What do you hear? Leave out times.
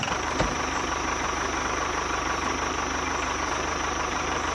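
Tractor engine running steadily at idle.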